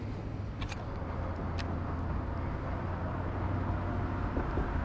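Steady low outdoor rumble beside a river, with a few faint clicks in the first half.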